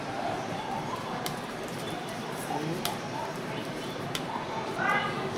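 Indistinct voices of people talking in the background, with three sharp clicks spaced about a second and a half apart.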